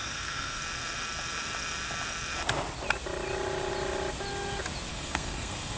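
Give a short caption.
Camcorder zoom motor whining steadily as the lens zooms in, starting and stopping with a click, over a faint hiss. Shortly after it stops comes a brief two-part pitched sound.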